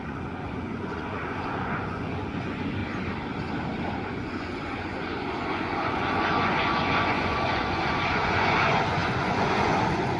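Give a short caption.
Boeing 777-300 jet engines during a landing.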